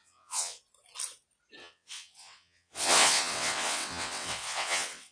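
Close-up crunching and chewing of chips: a few short crunches, then a loud stretch of dense crunching lasting about two seconds, halfway through.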